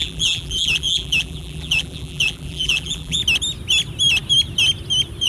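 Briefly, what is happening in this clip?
A flock of ducklings peeping.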